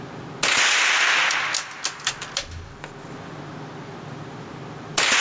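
Two unsuppressed shots from an Anschütz 1416 bolt-action .22 LR rifle, about four and a half seconds apart, each ringing on in the echo of an indoor shooting range. A few short sharp clicks fall between them.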